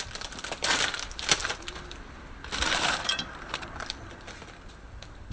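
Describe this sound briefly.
Frozen Brussels sprouts poured from a plastic bag, clinking and rattling into a cast iron skillet, with rustling of the bag, in a few short bursts.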